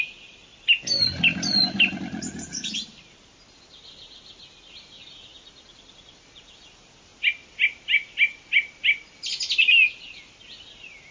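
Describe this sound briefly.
Several birds calling in short, repeated high-pitched chirping phrases, with pauses between them.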